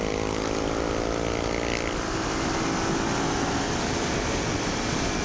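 Suzuki DR-Z400 supermoto's single-cylinder four-stroke engine running while riding, its pitch rising gently for about two seconds as it pulls out of a corner, then mostly buried under heavy wind rush.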